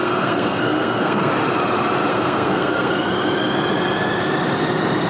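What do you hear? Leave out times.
Interior running sound of a Manyosen MLRV1000 low-floor tram in motion: steady rumble and hum, with whining tones that slowly rise and fall in pitch.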